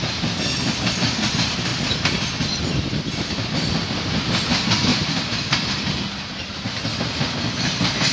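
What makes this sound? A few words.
freight train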